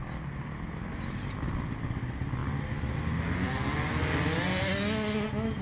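Dirt bike engine running close by. Its pitch climbs steadily over the last two seconds as it is revved up.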